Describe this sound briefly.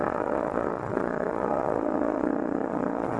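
Dirt bike engine running under way on a rough trail, its pitch rising and falling as the throttle is opened and closed.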